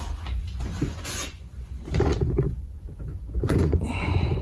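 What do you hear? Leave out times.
Workbench handling sounds as a bar clamp is worked to press a clamped drill down: scattered knocks and clicks.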